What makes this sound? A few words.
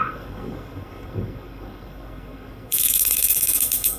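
fly reel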